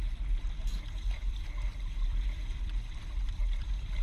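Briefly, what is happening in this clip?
Wind buffeting the microphone with a steady low rumble, over water rushing and gurgling along a Hobie 16 catamaran's hull as it sails.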